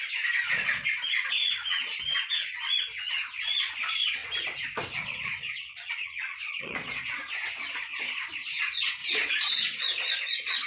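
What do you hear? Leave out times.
A flock of young broiler chickens peeping and chirping continuously, with some squawks and occasional low thumps as birds are handled into a plastic crate for weighing.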